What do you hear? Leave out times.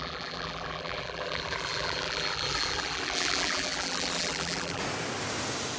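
FedEx Boeing 767-300F freighter's twin GE CF6 turbofan engines on landing approach, passing low overhead.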